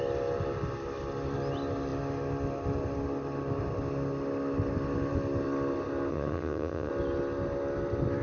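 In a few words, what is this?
motorboat engine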